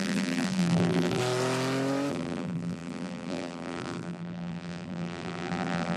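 Porsche race car's engine revving hard, held at high revs, then dropping briefly about half a second in before pulling up again through the revs. It fades in the middle and grows louder again near the end.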